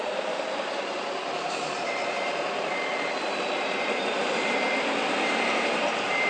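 Reversing beeper from a radio-controlled scale truck's sound module: short high beeps repeating evenly, a little more than one a second, starting about one and a half seconds in, over steady hall noise.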